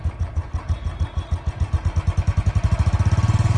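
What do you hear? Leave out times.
Royal Enfield Bullet 350's single-cylinder twin-spark engine idling through its stock exhaust with an even, quick beat.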